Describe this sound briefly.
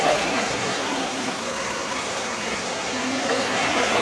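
Semi-truck engine running at low speed as the rig pulls slowly out.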